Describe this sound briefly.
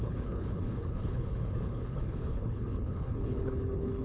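Golf R32's 3.2-litre VR6 engine, heard from inside the cabin at Autobahn speed, droning steadily in a high gear under heavy wind and road noise.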